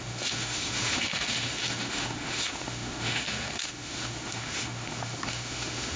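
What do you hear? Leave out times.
Small clicks, taps and rustles from latex-gloved hands handling a netbook's keyboard, plastic casing and metal keyboard tray, over a steady low hum.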